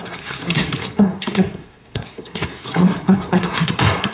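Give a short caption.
A big screwdriver scraping and prying boiled meat off a whitetail deer skull: irregular scrapes and clicks of metal on bone.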